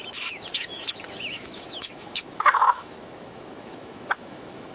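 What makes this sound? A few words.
ptarmigan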